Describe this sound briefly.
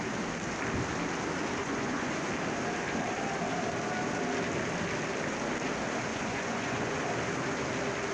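Heavy rain pouring down in a windy storm, a steady hiss.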